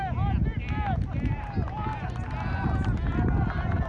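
Several people shouting and calling out across an ultimate frisbee field, their voices distant and overlapping with no words clear, over a low irregular rumble of wind on the microphone.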